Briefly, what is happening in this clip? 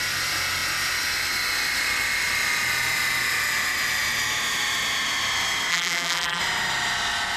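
Mercedes-AMG A45's 2.0-litre turbocharged four-cylinder and drivetrain running on a chassis dyno, with a mechanical whine that falls slowly in pitch.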